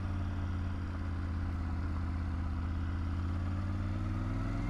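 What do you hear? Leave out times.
Triumph Tiger 900 GT Pro's three-cylinder engine running steadily at low road speed.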